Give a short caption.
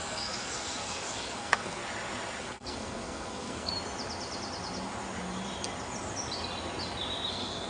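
Small birds singing and calling in short phrases over a steady outdoor hiss.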